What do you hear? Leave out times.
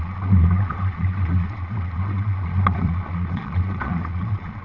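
A Lightning-class sailboat under way under sail: a steady low rush of water along the hull and wind, with a few sharp knocks now and then.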